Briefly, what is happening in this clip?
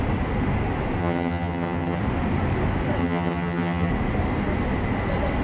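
Steady city street background noise, mostly a low rumble.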